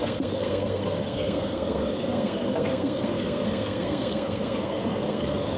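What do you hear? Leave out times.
Insects chirring in a steady, fast-pulsing trill.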